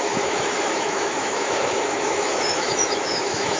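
Steady wind and road noise from a bicycle ride, picked up by a handlebar camera.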